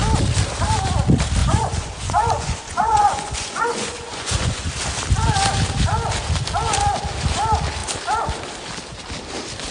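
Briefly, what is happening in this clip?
Coonhound barking treed.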